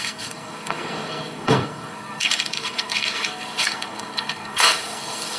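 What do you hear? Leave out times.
Handling noises from small objects.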